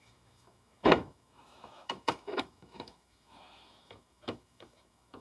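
Plastic push clips and trim on a car's front bumper being pried and pulled off: one sharp snap about a second in, then several lighter clicks and knocks.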